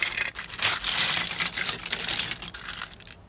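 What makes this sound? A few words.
LEGO bricks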